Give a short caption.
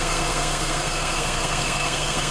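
Electric hand mixer running steadily with its beaters in pie filling, a low motor hum with a thin steady high whine.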